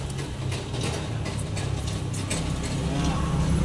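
A knife ticking and scraping against a wooden chopping board as a gourami is filleted, with scattered clicks mostly in the first couple of seconds, over a steady low rumble.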